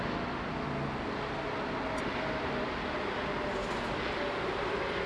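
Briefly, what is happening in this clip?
Airbus A380's Rolls-Royce Trent 900 jet engines rumbling as the airliner slows on the runway after landing.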